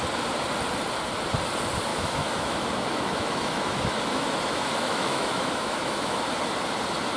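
Small waves washing steadily onto a sandy shore, with wind buffeting the microphone in low rumbling gusts.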